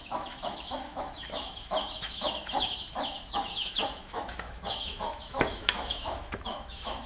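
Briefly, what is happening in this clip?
A hen clucking over a crowd of chicks that peep without pause, their cheeps high and falling.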